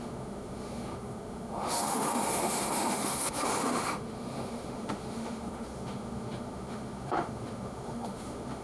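Loud slurping of mapo glass noodles from a bowl held to the mouth, lasting about two seconds, followed by quiet chewing. Near the end comes a single sharp click.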